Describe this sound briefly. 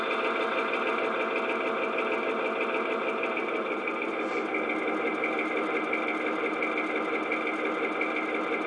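Onboard sound system of a B&O E8 diesel locomotive model playing a steady diesel engine sound through its small speaker, the model standing still on the track.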